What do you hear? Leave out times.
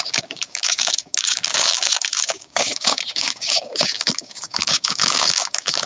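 Trading-card pack wrappers crinkling and cards rustling as gloved hands open packs and handle the cards, a rapid run of short crackles.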